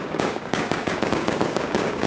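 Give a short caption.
Fireworks and firecrackers going off in a dense, continuous run of rapid bangs and crackling with no pause.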